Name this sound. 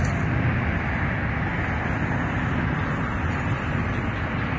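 road traffic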